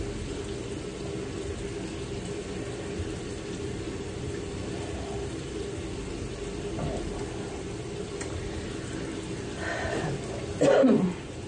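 Steady low hiss of running water, and near the end a person clears their throat with a short, loud cough.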